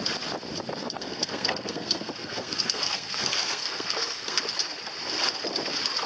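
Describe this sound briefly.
Wind buffeting the microphone over water splashing and rushing along the hull of a sailing boat under way, a loud, steady noise with constant small flickers.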